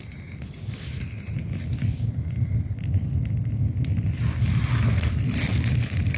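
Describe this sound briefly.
Small kindling fire of birch bark and resinous fatwood catching and crackling faintly.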